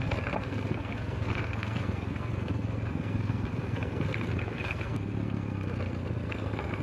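Motorcycle engine running steadily while the bike rolls over a loose, rocky gravel trail, with scattered short clicks and knocks from the stones and the bike.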